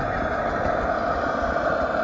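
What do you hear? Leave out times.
Steady machinery noise at an engine display.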